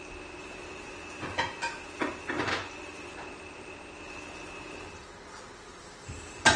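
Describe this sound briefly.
Homemade water pump driven by a 4050 brushless motor running with a steady whine while water splashes.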